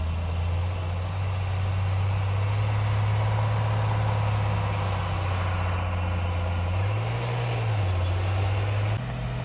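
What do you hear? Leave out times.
Bulldozer's diesel engine running steadily, its low note dropping and rising again several times.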